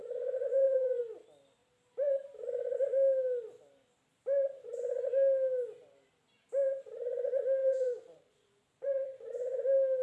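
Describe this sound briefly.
Male local collared dove (puter lokal) cooing in its cage.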